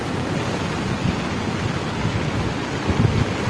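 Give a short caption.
Muddy floodwater rushing down a steep hillside gully after a heavy downpour, a loud steady rush of water.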